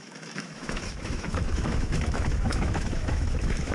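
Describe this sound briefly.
Mountain bike riding fast down a dirt trail, heard through an action camera's microphone: heavy wind buffeting with tyre noise on dirt and constant clattering from the bike.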